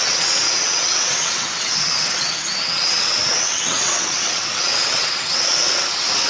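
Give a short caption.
Several electric radio-controlled model racing cars running flat out, their motors giving a high whine that rises and falls as they accelerate and slow for corners, over a steady hiss.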